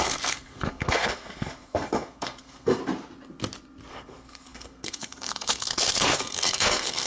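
Plastic wrapping and foil baseball-card pack wrappers crinkling and tearing as they are handled, in irregular crackly bursts that are busiest near the end.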